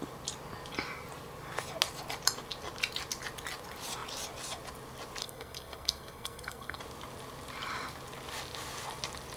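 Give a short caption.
Cheese and asparagus crackling on a hot grill pan.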